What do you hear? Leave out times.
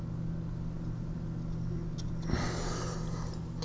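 Pencil marking screw-hole positions on ceramic tile through a slide bar's mounting bracket.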